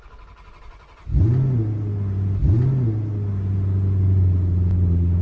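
Car engine starting: a short, quieter cranking, then the engine catches about a second in and runs with a steady low idle, revved up and back down three times.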